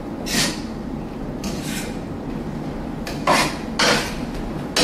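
Kitchen tongs scraping and clattering against a skillet as pasta is tossed in sauce: a few short strokes, three louder ones close together in the second half.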